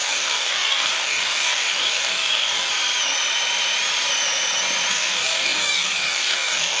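Seesii SC8B 8-inch cordless mini chainsaw's brushless electric motor running flat out with a steady high whine while its chain cuts through a laurel branch. The pitch sags slightly midway under load.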